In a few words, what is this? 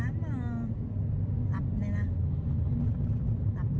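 car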